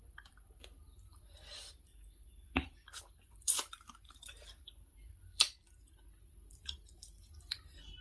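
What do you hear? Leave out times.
Close-up chewing and crunching of rice and fried katla fish eaten by hand, with scattered wet mouth clicks and smacks.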